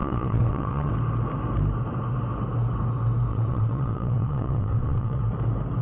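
Steady rush of wind on the camera microphone, mixed with tyre rumble, as a road bike descends at speed, with an occasional faint click.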